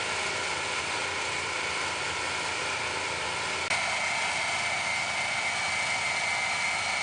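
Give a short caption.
Several small Honda petrol engines on the hot-water drilling units running steadily, with a steady high whine on top.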